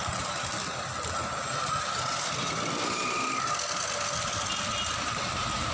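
A toy remote-control car driving over concrete, its small electric motor whining steadily.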